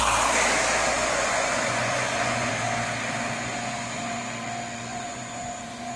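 Steady outdoor background noise by a railway line, loudest just after the start and slowly easing off, with a faint evenly pulsing tone from about two and a half seconds in.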